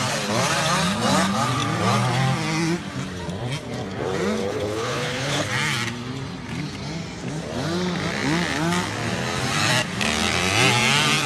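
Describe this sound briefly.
Several motocross dirt bikes' engines revving hard and easing off, over and over, their pitches rising and falling and overlapping as the bikes race around the track.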